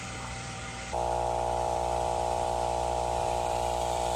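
A steady low mechanical drone made of many held tones, starting abruptly about a second in and holding level throughout.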